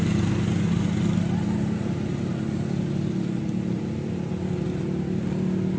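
Small motorcycle engine running at low speed as the bike rides ahead along a dirt path, a steady hum that slowly fades as it pulls away.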